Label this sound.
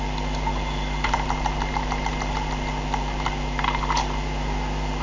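keyboard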